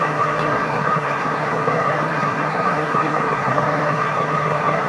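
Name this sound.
appliance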